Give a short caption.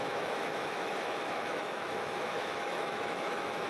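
ATR twin-turboprop airliner taxiing.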